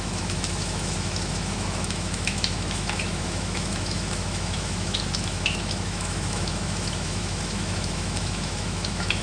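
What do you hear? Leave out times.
Besan-batter pakoras deep-frying in hot oil in a pan: a steady sizzle with scattered small pops and crackles.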